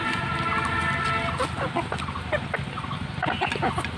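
Chickens feeding and clucking softly: a faint held tone in the first second and a half, then a scatter of short clucks in the second half.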